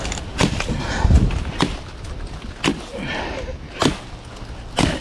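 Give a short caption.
A dull machete chopping into a banana plant's trunk.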